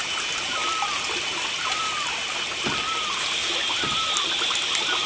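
A small forest stream trickling steadily. Over it, a short call repeats about every three-quarters of a second, and a steady high buzz from insects runs underneath.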